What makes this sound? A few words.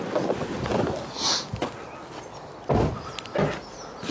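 car door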